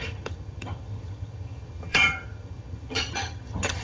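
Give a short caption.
Silicone spatula tapping and scraping against a metal baking pan and mixing bowl in a run of small clicks.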